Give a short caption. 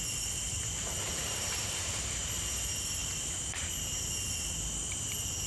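Steady chorus of insects in riverside tropical vegetation: several high-pitched drones at different pitches, going on without a break.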